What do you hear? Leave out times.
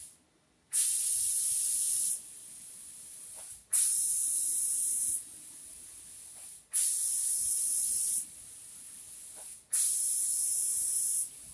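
Automatic painting machine's spray gun spraying a finish coat.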